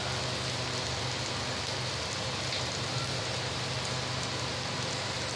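Radish strips, tomato and green chillies frying in hot oil in a pan: a steady, even sizzle, with a couple of faint ticks.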